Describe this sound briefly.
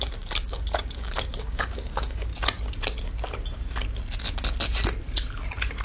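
Close-miked eating sounds.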